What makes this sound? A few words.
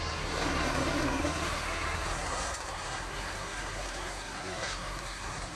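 tractor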